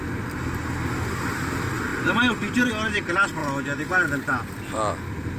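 Car engine and road noise heard from inside the cabin while driving, a steady rumble. A person's voice talks over it in the second half.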